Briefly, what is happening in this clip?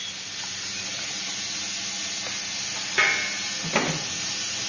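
Steady hiss and low hum from a PET blow-moulding machine.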